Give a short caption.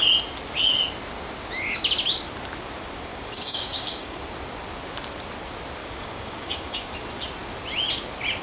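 Forest songbirds calling.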